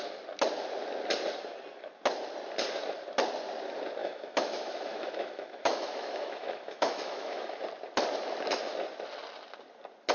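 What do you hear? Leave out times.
Fireworks going off in a steady barrage.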